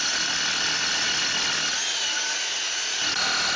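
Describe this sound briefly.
Rotary hammer drill boring a long masonry bit through a stone and concrete foundation: a steady loud motor whine over rapid hammering, with several short breaks where the hammering drops out.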